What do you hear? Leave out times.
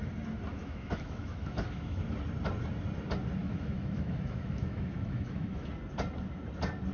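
Railway passenger coaches rolling past at low speed: a steady rumble of wheels on rail, with irregular sharp clicks as the wheels cross rail joints.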